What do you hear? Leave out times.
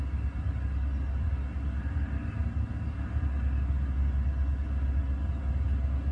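HST (InterCity 125) diesel train approaching, a steady low rumble that grows louder as it nears.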